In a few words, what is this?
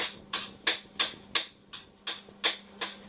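knife chopping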